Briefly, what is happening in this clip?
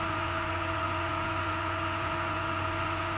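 Steady electrical hum and hiss with several constant tones.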